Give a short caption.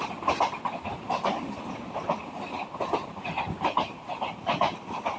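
Passenger train carriage running along the track: a steady rumble from the moving carriage with irregular clattering knocks from the wheels over the rails.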